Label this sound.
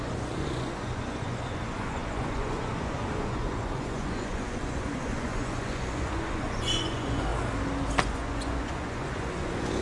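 road traffic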